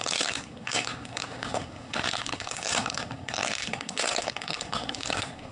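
Clear plastic packaging crinkling in irregular bursts as a bagged Pompompurin cupcake squishy is handled and squeezed through the bag.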